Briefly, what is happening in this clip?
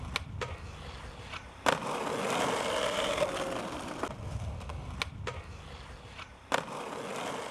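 Skateboard wheels rolling on pavement with a low rumble, broken by sharp clacks and pops of the board.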